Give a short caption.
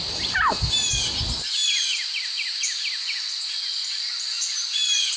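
Lion cubs mewing: short calls that slide down in pitch, about ten of them at irregular intervals, over a steady high-pitched drone.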